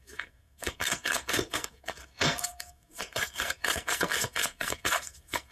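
Deck of tarot cards being shuffled by hand: a quick, irregular run of short card flicks and snaps beginning about half a second in, with one sharper snap about two seconds in.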